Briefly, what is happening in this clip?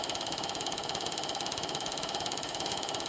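Standard 8mm cine projector running.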